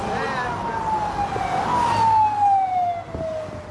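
Siren of a convoy escort vehicle wailing in two long downward glides, the second starting about two seconds in, over the noise of passing vehicles.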